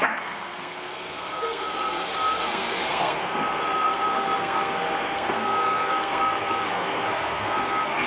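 Jobsite table saw running, its motor giving a steady whine; a sharp knock just after the start.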